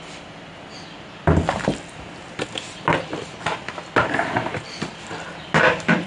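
Hand patting and pressing crumbly grated-cassava batter flat in a metal baking pan: an irregular run of soft thumps and knocks with brushing noise between them, starting about one and a half seconds in.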